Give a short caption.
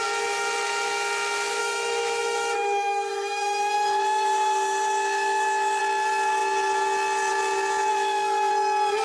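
Two steam locomotive whistles blowing together in a long, loud sustained blast. One whistle starts first and rises slightly in pitch.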